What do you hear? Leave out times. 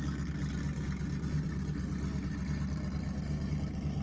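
Turbocharged Ford V8 drag car engine idling with a lumpy note, its pitch stepping up and back down a few times as it is revved lightly.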